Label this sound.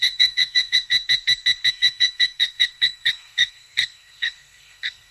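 cricket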